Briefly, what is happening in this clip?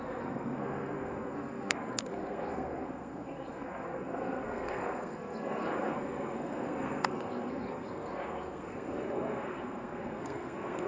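Airbus A330-300 airliner passing over on landing approach.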